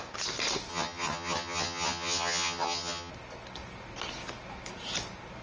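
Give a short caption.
Tarot cards being shuffled by hand.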